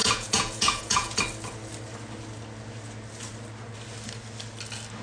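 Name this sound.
plant pot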